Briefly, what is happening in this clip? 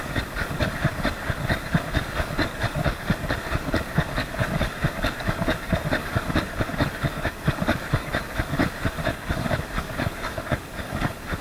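A dog running through dry grass, heard through an SJ4000 action camera strapped to its chest harness.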